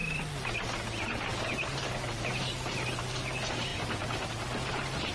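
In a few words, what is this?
footsteps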